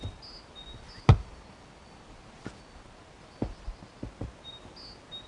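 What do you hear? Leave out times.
Fiskars X25 splitting axe chopping firewood.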